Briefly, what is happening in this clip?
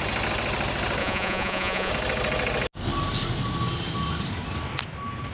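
Road rollers' diesel engines running steadily as they compact a road: a pneumatic-tyred roller on fresh asphalt and a small walk-behind drum roller.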